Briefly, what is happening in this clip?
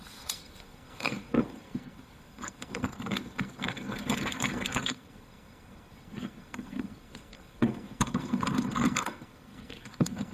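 A hand deburring tool's blade scraping around the edges of freshly enlarged holes in a metal flange, removing the burrs. It comes in three spells of short, rapid scraping strokes, with a few sharp clicks and knocks as the tool and part are handled.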